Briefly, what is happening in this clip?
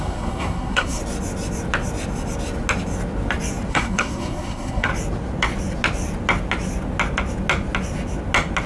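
Chalk writing on a chalkboard.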